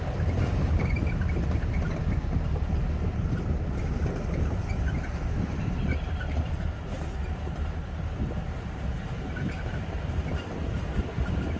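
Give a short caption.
A vehicle driving slowly over a rough, stony dirt track, with a steady low rumble and an uneven clatter and rattle from the bumps.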